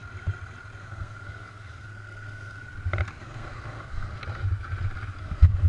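Suzuki DR200's single-cylinder four-stroke engine running low, with a steady high whine over its rumble that stops a little over two and a half seconds in. After that come a few sharp knocks and bursts of wind buffeting on the microphone.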